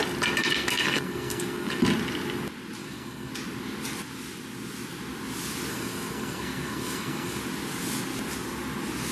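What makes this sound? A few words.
tumbler filling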